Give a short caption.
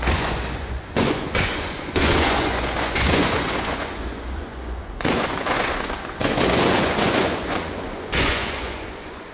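Aerial firework shells bursting in a steady barrage.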